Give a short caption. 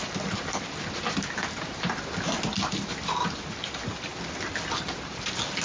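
Baby raccoon tugging and chewing on a rope dog toy: faint scattered clicks, scuffs and rustles.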